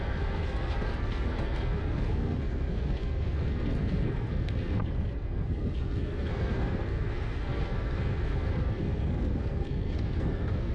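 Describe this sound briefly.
Wind rumbling steadily on a GoPro Hero 8's microphone during an e-bike ride.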